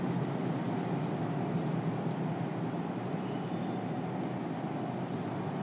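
Steady low background rumble of room noise, with a few faint ticks.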